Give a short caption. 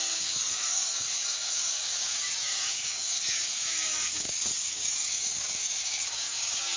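Electric angle grinder with an abrasive disc running against sheet steel: a steady hissing grind as it sands down the bare lower body panel.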